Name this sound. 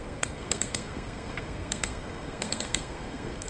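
computer mouse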